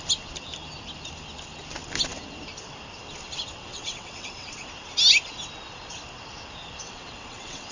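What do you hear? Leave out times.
Songbirds chirping with short, scattered calls.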